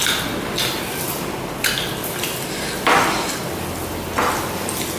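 Dishes clinking on a glass table during a meal eaten by hand: a handful of light, separate clinks and taps, the loudest about three seconds in.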